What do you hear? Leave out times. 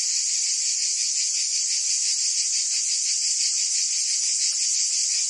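Cicadas buzzing in a steady, high-pitched chorus.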